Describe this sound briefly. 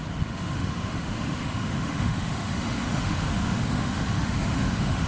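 Ocean surf breaking and washing over rocks: a steady low rush that swells briefly a few times as waves crash, with wind buffeting the microphone.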